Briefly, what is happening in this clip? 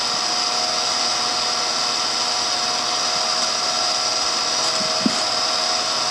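A steady mechanical whir with hiss and several fixed whining tones, like a small motor running without a break.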